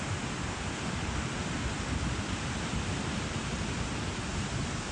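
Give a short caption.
Wind buffeting the microphone over the steady wash of ocean surf on a beach, with a heavy, fluttering low rumble and no distinct breaking wave.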